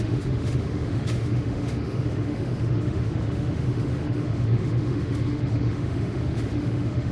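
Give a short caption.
Steady low hum throughout, with scattered faint crunching clicks of a cat chewing dry kibble and grilled fish.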